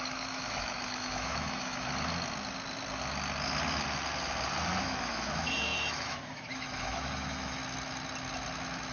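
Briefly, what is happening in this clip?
Diesel engine of a New Holland TC57 combine harvester running steadily.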